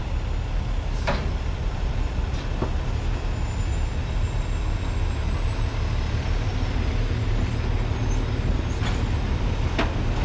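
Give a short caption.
Heavy diesel truck engine idling with a steady low rumble, with several short air-brake hisses and sharp clicks at intervals.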